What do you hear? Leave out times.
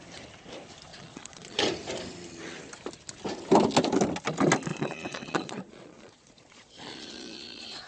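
Cattle mooing repeatedly.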